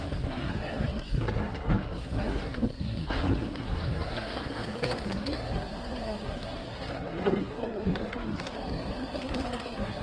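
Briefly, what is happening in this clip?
Mountain bike riding down a dirt singletrack: wind buffeting the microphone and tyres rolling on the trail, with scattered clicks and rattles from the bike over bumps.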